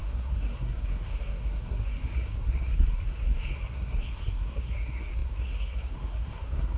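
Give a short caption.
Steady background ambience: continuous high-pitched chirping over a low rumble.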